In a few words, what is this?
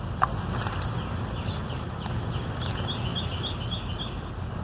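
songbird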